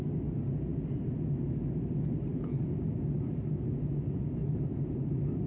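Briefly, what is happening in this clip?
Steady low rumble of an airliner's passenger cabin during descent, the engines and airflow heard from a window seat.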